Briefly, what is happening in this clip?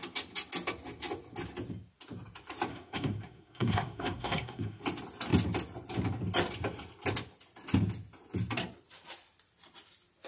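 Handling noises as 10/3 cable is pulled and fed into a metal subpanel: rustling with irregular sharp clicks and knocks.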